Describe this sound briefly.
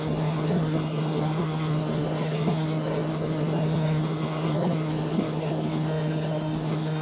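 Inside the cabin of a small high-wing aeroplane in flight, the engines and the rushing air make a steady drone. A strong low hum holds one pitch throughout, under an even hiss.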